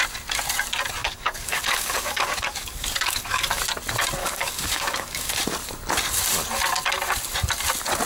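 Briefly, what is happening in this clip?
Two red deer stags fighting in the rut, their locked antlers clacking and scraping while the dry scrub crackles under them.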